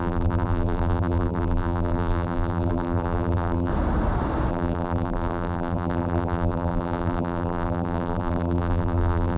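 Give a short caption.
Steady road and engine noise of a car driving on a freeway, heard from inside the cabin.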